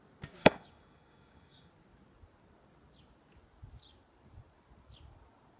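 An arrow shot from a hickory bow at a 3D deer target: a soft snap, then a fraction of a second later one loud, sharp smack, about half a second in. Small birds chirp faintly throughout.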